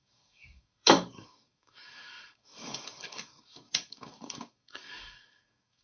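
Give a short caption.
Tools being handled in a soft-sided tool bag: a few sharp clicks and knocks, with rustling and light clatter as a pocket of the bag is rummaged and a hand-held cable stapler is pulled out.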